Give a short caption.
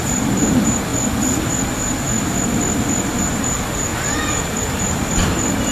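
Vintage Toastmaster 4425 box fan with a McGraw-Edison motor running down, its blades slowing, giving a steady low rush of air and motor rumble.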